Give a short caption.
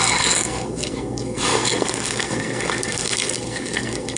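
Stainless steel measuring cup scooping cracked corn from an enamel bowl and pouring it into a mixing bowl of birdseed.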